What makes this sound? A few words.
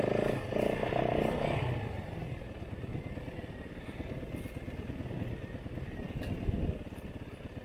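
motorcycle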